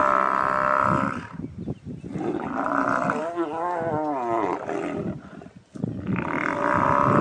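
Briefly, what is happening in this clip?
Lions growling while attacking an African buffalo, mixed with the buffalo's bellowing distress calls.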